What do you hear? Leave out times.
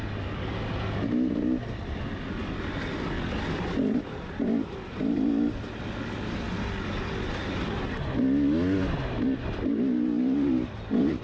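Dirt bike engine under trail riding, heard from the bike itself. The note rises and falls as the throttle is worked.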